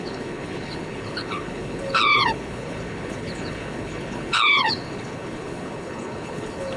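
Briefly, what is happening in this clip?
Waterfowl honking.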